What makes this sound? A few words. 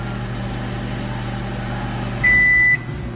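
microwave oven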